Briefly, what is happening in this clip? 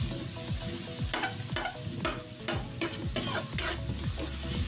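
Onion and garlic sizzling in hot oil in a wok while a spatula stirs them, with frequent irregular clacks and scrapes of the spatula against the pan.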